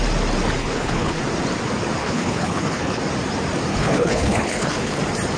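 Shallow mountain stream flowing over rocks: a steady rush of water.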